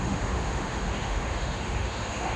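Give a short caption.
Outdoor creek-bank ambience.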